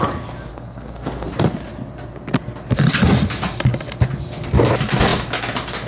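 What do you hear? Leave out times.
Hand rummaging through a plastic tub of dishwasher detergent pods.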